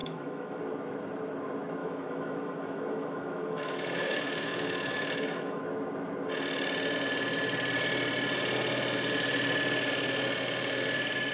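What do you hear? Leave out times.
Wood lathe motor humming steadily while a skew chisel shaves spalted wood from the foot of a spinning urn.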